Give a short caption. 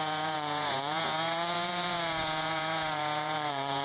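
Two-stroke chainsaw ripping lengthwise through a very hard log, running near full throttle throughout.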